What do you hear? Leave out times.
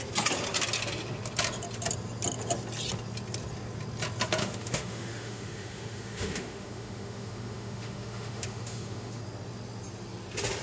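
Ice cream vending machine humming steadily, with two bouts of small metallic clinking and plastic clattering as it is paid and the ice cream is taken out through the flap door of its collection tray.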